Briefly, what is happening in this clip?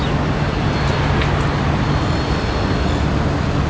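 City street traffic: a steady hum of passing vehicles.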